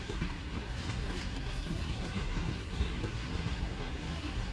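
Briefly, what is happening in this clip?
Passenger coaches of a departing train rolling past, wheels clicking over the rail joints above a steady low rumble.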